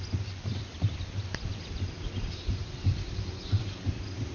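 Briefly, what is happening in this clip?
A ridden horse's hooves striking grass turf in a steady rhythm as it moves around the paddock, with short high bird chirps over it.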